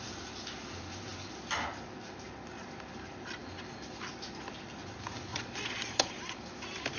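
Handling noise of a DVD disc and a handheld phone camera: a soft knock about one and a half seconds in as the disc is laid on the table, then scattered light taps and scrapes with one sharp click about six seconds in, over a steady background hiss.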